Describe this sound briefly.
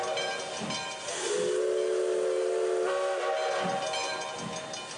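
Steam locomotive whistle sounding a chord of several notes in a series of long blasts with short gaps, over hissing steam: the engine whistling for the grade crossing.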